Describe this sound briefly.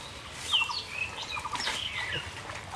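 Birds calling: several quick clusters of three short notes, mixed with high whistled calls that slide down in pitch.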